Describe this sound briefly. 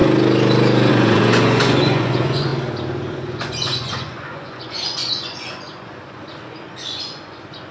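A sulcata tortoise eating pellets, its beak giving off scattered short crunches and clicks.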